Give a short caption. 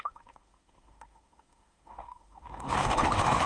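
Underwater breathing through a scuba regulator.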